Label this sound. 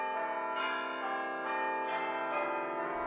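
bell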